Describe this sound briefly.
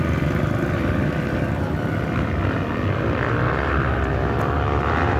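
Off-road vehicle engines running under load.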